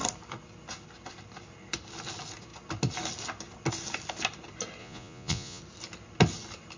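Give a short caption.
A paper underlay sheet being glued up by hand: irregular light taps and short swishes as the glue is worked over the paper on the work table.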